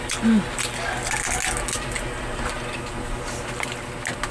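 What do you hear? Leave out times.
Cooked crab being eaten by hand: shell cracked and pulled apart with fingers, with scattered small crackles and clicks of shell and soft mouth sounds.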